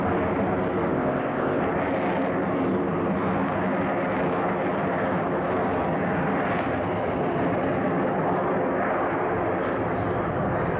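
Steady jet engine noise from a formation of military aerobatic display jets flying overhead.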